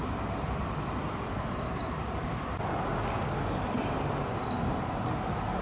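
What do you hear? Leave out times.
Outdoor ambience.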